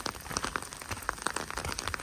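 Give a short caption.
Footsteps crunching on a loose gravel trail, a continuous run of small crackling crunches.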